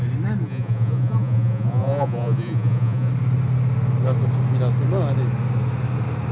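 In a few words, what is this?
haul truck engine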